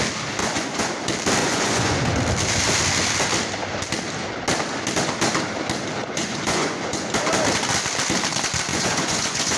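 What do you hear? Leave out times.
Fireworks going off, a dense run of rapid cracks and pops one after another.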